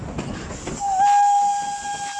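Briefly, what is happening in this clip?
Coupled steam locomotives passing close by, their running gear and exhaust beating in a quick rhythm.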